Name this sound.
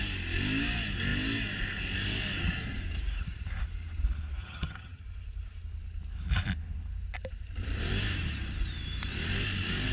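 ATV engine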